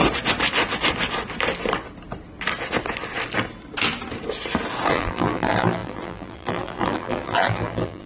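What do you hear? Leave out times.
Clear plastic courier wrap and a cardboard shipping box being handled and opened: irregular crinkling and rustling with scattered sharp knocks of cardboard.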